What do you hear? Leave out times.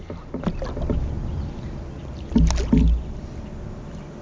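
Knocks and splashes as a bass is handled over the side of a kayak and released into the water.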